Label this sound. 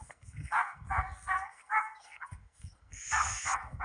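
dog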